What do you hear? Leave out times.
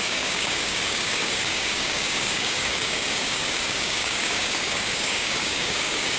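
Rain falling steadily, an even hiss with no thunder.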